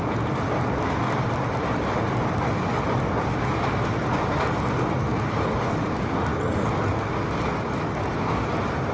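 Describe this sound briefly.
Passenger train running at speed over a steel truss bridge, heard from a carriage window: a loud, steady rumble of wheels on the rails.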